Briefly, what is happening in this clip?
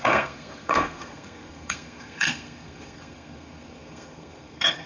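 Metal table knife clinking and tapping against a ceramic plate and a glass dish while cream cheese is spread on a toasted bagel.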